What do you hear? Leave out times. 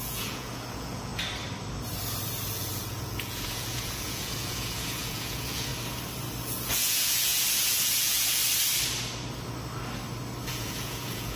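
Fiber laser tube-cutting machine cutting a steel H-beam: a steady low hum under a continuous hiss of cutting gas and spraying sparks.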